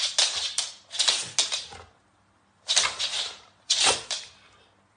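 A small hand-held pump spray bottle squirted repeatedly at a dog's face: four clusters of quick, sharp hissing squirts, with short pauses between them.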